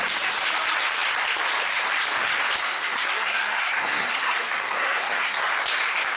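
Small audience clapping, a steady applause right after the end of a sung ballad with acoustic guitar.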